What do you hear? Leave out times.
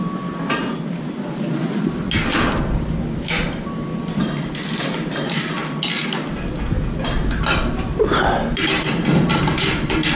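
Steel scaffold tubes and fittings clanking and knocking against each other in irregular metallic clinks as they are handled.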